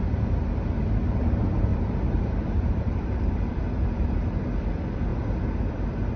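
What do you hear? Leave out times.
Car travelling at highway speed: a steady low rumble of tyre, road and engine noise.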